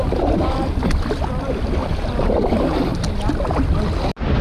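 Choppy sea sloshing and splashing around a moving sea-fishing kayak, with wind buffeting the kayak-mounted camera's microphone. Near the end the sound cuts out abruptly and gives way to waves breaking on the shore.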